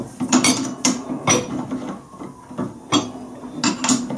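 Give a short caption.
Chuck key working the jaw screws of a four-jaw lathe chuck, clamping a steel tube.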